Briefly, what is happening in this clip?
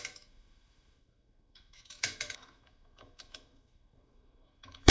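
Small hard parts clicking and clinking as they are handled, in three short clusters of sharp clicks.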